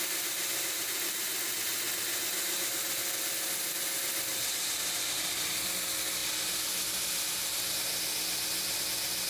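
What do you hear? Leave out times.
2x72 belt grinder running steadily with a ceramic belt on a 4-inch contact wheel, hissing as a steel straight-razor blank is hollow-ground against the belt, over a steady motor hum.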